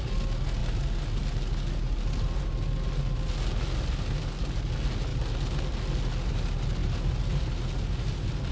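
Heavy rain beating on a moving car, heard from inside the cabin, over a steady low rumble of the engine and tyres on the wet road.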